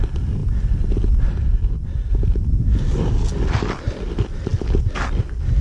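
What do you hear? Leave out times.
Wind buffeting a helmet- or bar-mounted action camera's microphone as a mountain bike rides a dry dirt singletrack. Many clicks and knocks come through, the bike rattling over bumps.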